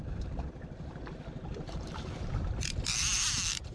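Wind buffeting the microphone with water slapping against the jon boat's hull. About three seconds in comes a loud splashing rush, under a second long, as a landing net scoops a hooked splake out of the lake.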